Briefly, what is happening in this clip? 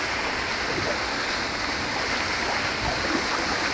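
Wind buffeting the microphone in low gusts over a rushing of river water.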